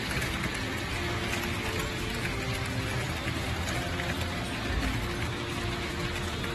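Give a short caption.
HO-scale model freight train rolling past on the layout track: a faint, steady rush of small metal wheels on the rails with a low rumble beneath.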